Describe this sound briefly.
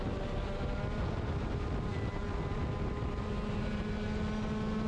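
Racing kart's two-stroke engine heard from the driver's seat while lapping a track at full speed. Its pitch climbs steadily along the straights and drops sharply as the kart slows for the corners, several times over.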